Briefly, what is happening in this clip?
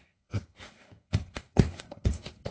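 Bare feet stomping on crumbled white bread on a tile floor.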